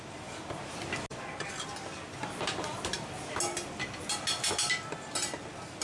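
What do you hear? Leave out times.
Heavy Chinese cleaver chopping roast goose on a thick wooden chopping block: a run of sharp chops at irregular spacing, over a steady background din of a busy shop.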